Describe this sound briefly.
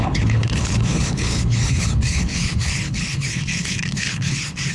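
A palette knife scraping and scratching lightly across freshly spray-painted paper in many short strokes.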